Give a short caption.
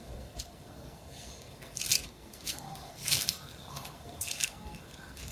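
A knife scraping and pushing charred grilled pieces along a flat metal skewer.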